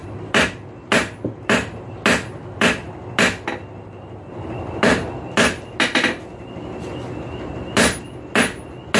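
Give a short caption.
Hand hammer striking a red-hot high-carbon steel bar on an anvil as it is drawn down into a square punch.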